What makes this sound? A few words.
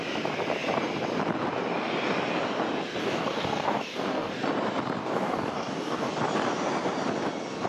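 jet engine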